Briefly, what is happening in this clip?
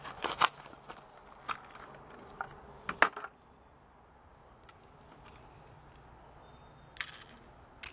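Clear plastic blister pack crinkling, crackling and popping as fingers pry and peel it off its card.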